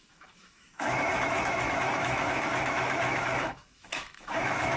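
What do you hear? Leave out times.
Small electric sewing machine stitching in two runs.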